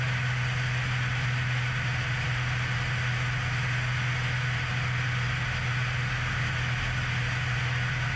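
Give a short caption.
Cessna Hawk XP's six-cylinder Continental IO-360 engine and propeller running steadily in flight, a constant loud drone with a strong low hum.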